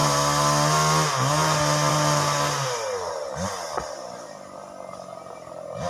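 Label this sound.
chainsaw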